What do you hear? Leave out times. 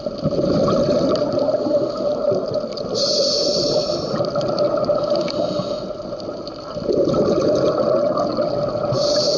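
Scuba diver breathing through a regulator underwater.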